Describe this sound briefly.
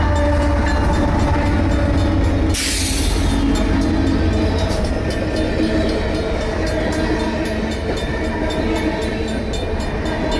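Railroad crossing's mechanical bell ringing rapidly as a Union Pacific freight approaches.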